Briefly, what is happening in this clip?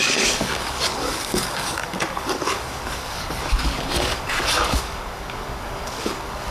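Unboxing handling noise: a cardboard carton and its packing being opened, with scrapes and rustles of cardboard, foam and plastic wrap as the packed rice cooker is lifted out.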